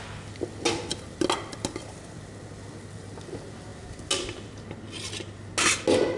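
Metal spoon knocking and scraping against a stainless steel cooking pot as rice is scooped out. A few sharp clinks come at intervals, and the loudest cluster is near the end.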